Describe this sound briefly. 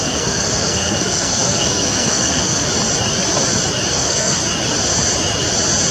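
Steady insect chorus shrilling in high, slightly pulsing bands, over a continuous rushing noise lower down.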